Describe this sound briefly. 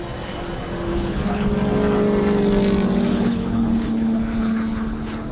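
Several Sports Sedan race cars passing at speed in a pack, their engines running at high revs as overlapping tones that shift in pitch.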